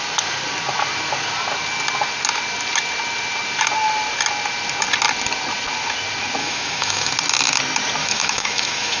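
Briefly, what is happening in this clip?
Scattered small clicks, taps and light clatters of the clamp-on current probe's plastic housing and jaw parts being handled and pressed back together.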